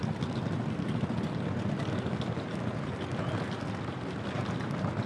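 Train station waiting-room ambience: a steady low rumble with faint scattered clicks and clatter.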